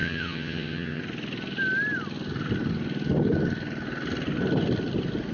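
A two-wheel walking tractor's single-cylinder diesel engine chugging steadily as it pulls a loaded trailer through a muddy field, with a couple of louder clunks about halfway and near the end. A bird whistles twice in short rising-and-falling notes, at the start and about one and a half seconds in.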